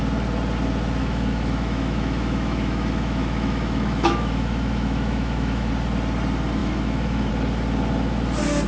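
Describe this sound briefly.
Kubota L3700SU compact tractor's diesel engine running steadily at raised throttle while it powers the backhoe hydraulics.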